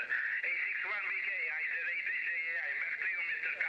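A man's voice received over single-sideband on the 10-metre amateur band, coming from a Yaesu FTdx5000 HF transceiver's speaker. It has the thin, narrow, telephone-like sound of radio voice, with band hiss under it.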